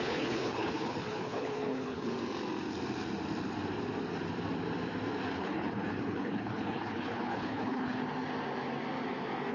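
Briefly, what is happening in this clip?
A field of dirt-track stock cars running together, many engines going at once.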